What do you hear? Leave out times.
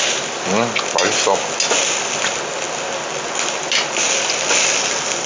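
Beef sizzling steadily on a stainless-steel tabletop barbecue grill, with occasional small clicks and clinks.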